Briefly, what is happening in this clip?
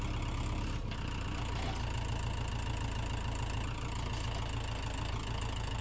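Compact farm tractor's engine running as its front-loader grapple lifts a log.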